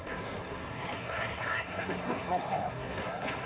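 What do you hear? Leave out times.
Distant voices of hockey players calling across the pitch, with no words clear, over steady outdoor background noise.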